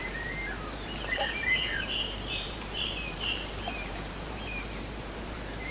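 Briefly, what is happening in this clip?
Small birds singing in short, high chirping phrases over faint steady background noise.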